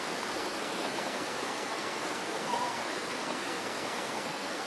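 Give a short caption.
Mountain creek water rushing steadily: a constant, even hiss of flowing water.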